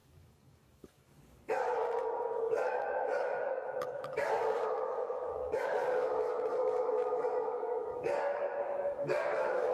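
A dog barking loudly and over and over, starting suddenly about two seconds in after a quiet start.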